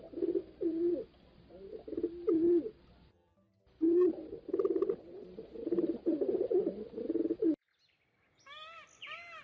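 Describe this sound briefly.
Rock pigeons cooing, many soft overlapping coos one after another.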